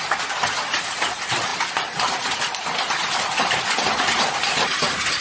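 Hailstorm: a dense, irregular clatter of hailstones hitting the ground and nearby surfaces. Near the end it cuts abruptly to a louder, steady rushing of the storm.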